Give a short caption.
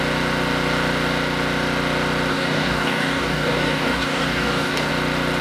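Honda EG1400X portable generator's small four-stroke engine running steadily under a light electrical load, at an even speed and level throughout.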